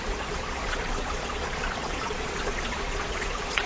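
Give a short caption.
Creek water flowing and trickling in a steady, even rush, with a few short sharp clicks over it.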